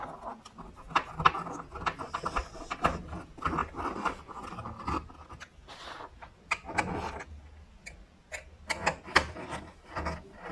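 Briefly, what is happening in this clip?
A small screwdriver driving in and tightening the last of three deep screws that hold a replacement battery in a MacBook's case: a run of light clicks and scratchy rubbing.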